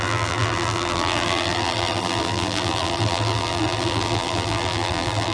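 Handheld gas torch burning steadily as its flame is held into the cardboard and kindling in a wood stove's firebox to light it, a continuous rumbling hiss that cuts off suddenly near the end when the torch is shut off.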